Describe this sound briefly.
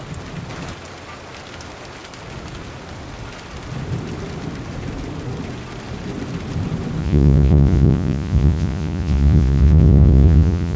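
Thunderstorm.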